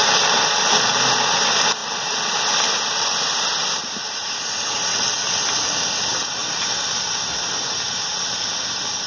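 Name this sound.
spray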